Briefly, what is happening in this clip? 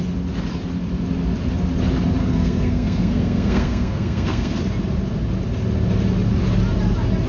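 Cabin noise of a moving Transjakarta city bus: a steady engine hum with road noise underneath.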